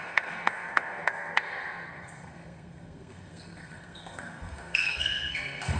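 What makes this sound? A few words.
table tennis ball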